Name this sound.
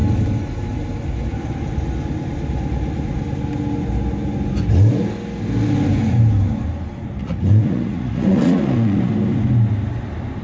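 car exhaust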